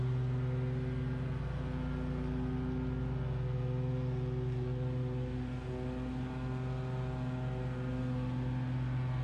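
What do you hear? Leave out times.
Red stand-on commercial mower's engine running steadily while mowing tall overgrown grass.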